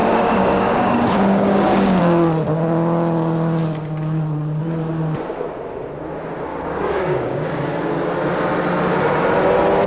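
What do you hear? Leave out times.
World Rally Cars passing one after another on a gravel stage, three in turn with short dips between them. Each car's turbocharged four-cylinder engine runs hard, its pitch stepping down through a run of gear changes as it nears and goes by.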